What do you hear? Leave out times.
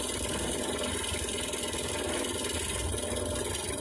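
1956 Land Rover Series engine running steadily, heard from inside the cab while the vehicle is driven.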